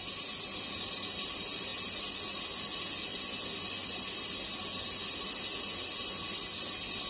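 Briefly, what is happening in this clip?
Air-powered vacuum pump on a homemade oil extractor hissing steadily as compressed air rushes through it. It is drawing vacuum to suck the overfilled oil out of a pressure washer engine's crankcase.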